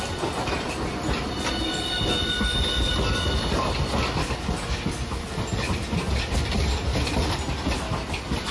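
Hiroden 5200-series Green Mover APEX low-floor tram rolling past close by. Its wheels knock irregularly over the rail joints and points under a steady low rumble, which grows louder about two seconds in.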